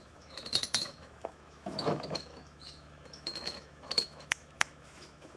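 Weights clinking and knocking as they are dropped one by one into a woven plastic basket hung between two spring scales: about eight sharp, irregular clinks, some with a brief metallic ring.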